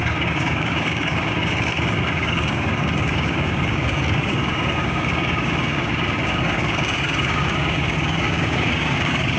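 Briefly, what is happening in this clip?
Locomotive-hauled passenger train rolling past on the rails: steady noise of the coaches' wheels on the track, with the diesel locomotive's engine running as it pulls the train away.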